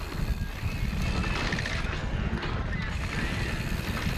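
Mountain bike rolling at speed on packed-dirt singletrack, heard through an action camera: a steady heavy rumble of wind buffeting the microphone over the tyres' crunch and rattle on the trail.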